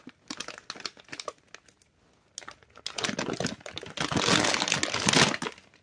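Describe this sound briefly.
Cheetos Puffs and Cheetos Crunchy snack bags crinkling as hands press, rub and turn them over, in irregular bursts with short quiet gaps.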